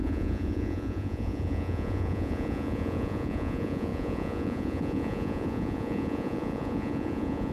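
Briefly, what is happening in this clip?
Train passing close by.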